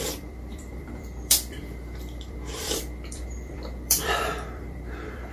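Spicy beef soup being slurped from a spoon in several short sips, with breathing between them. A sharp click about one and a half seconds in.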